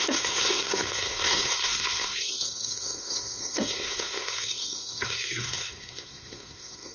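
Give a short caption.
A sharp metallic clank with a short ring.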